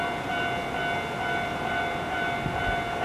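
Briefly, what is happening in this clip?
Keihan 2400-series electric train approaching along the track.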